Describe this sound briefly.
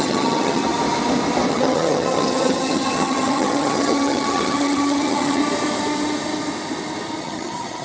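Great Northern Class 313 electric multiple unit running away from the platform, its traction motors whining in several tones that rise slowly in pitch over the wheel and rail noise.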